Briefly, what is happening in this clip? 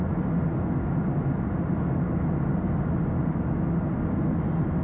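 Steady cabin noise of a Boeing 737-800 in flight, heard from a window seat beside the wing: its CFM56-7B turbofan engines running and air rushing past the fuselage. The sound is an even, low rumble.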